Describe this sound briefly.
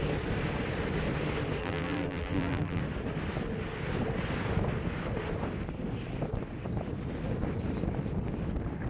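Jet ski running at speed across open water: a steady engine drone that comes and goes under a loud rush of wind on the microphone and water spray.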